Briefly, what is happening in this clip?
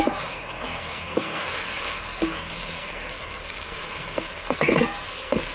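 Okra, onion and tomato sizzling in a steel pot as a wooden spoon stirs them, the dish nearly cooked.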